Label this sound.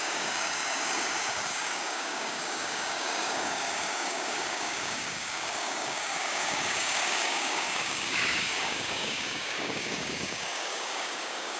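ocean waves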